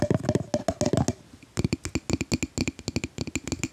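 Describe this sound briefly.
Fingernails tapping on a glass jar with a metal lid.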